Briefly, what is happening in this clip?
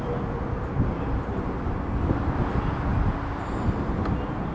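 Rotax two-stroke kart engine idling while the kart sits stationary.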